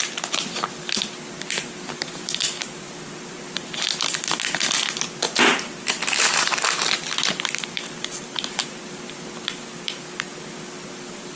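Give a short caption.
Plastic retail bags holding small brass pipe fittings crinkling in irregular handfuls as they are handled and set down.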